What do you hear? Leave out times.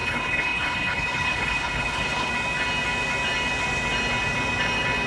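Metra passenger train led by a former Amtrak F59PHI diesel locomotive approaching, its rumble growing steadily louder, over the steady ringing of the grade-crossing signal bell.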